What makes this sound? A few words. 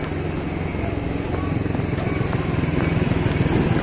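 vehicle engine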